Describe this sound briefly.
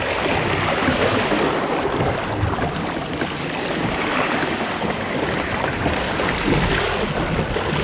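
Water rushing and splashing along the hull of a National 18 sailing dinghy under way.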